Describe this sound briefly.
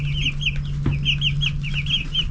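Ten-day-old broiler chicks peeping, rapid runs of short high chirps, over a low steady hum.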